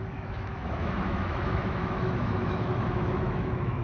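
Road traffic: a steady rush of tyres and engines, growing a little louder after the first second.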